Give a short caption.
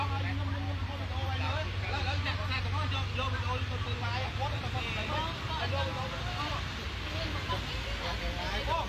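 A man and a woman arguing, their voices carrying throughout, over a steady low rumble of street traffic.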